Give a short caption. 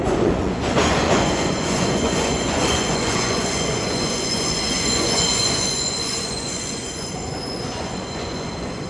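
Vintage R33/R36 'Redbird' subway train running through an underground station.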